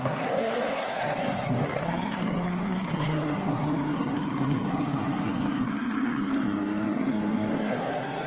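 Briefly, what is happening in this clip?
Mega mud truck's engine running loud under throttle as the truck drives through the mud pit, its pitch climbing and falling.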